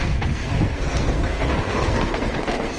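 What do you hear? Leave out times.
Mountain bike rolling fast down a dirt and rock trail: a steady rush of wind on the microphone and tyre noise, with scattered knocks and rattles as the bike goes over rough rock.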